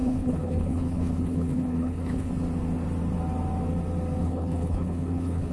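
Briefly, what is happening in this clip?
Hyundai R220 crawler excavator's diesel engine running steadily under working load. A hydraulic whine comes and goes over it as the boom and grading bucket are moved.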